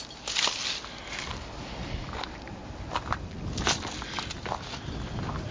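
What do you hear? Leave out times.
Footsteps crunching over dry leaves and gravel, an irregular run of steps, with a low rumble underneath.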